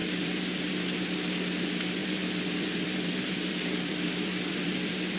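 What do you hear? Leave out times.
Steady low hum made of two constant tones, with a faint hiss over it, unchanging throughout; a few faint clicks now and then. No speech: room tone of a quiet hall.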